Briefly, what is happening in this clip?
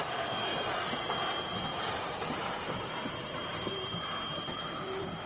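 Steam-hauled passenger train behind Strasburg Rail Road 2-6-0 Mogul No. 89 rolling past close by, its wheels clicking over rail joints.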